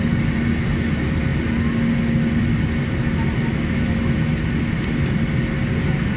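Airliner cabin noise in flight: a steady drone of engines and rushing air, with a low hum held throughout.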